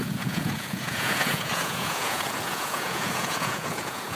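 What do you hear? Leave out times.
Wind buffeting the microphone of a camera carried by a moving skier, with the hiss of skis sliding over snow.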